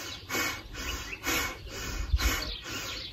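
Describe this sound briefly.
Kundalini breath of fire.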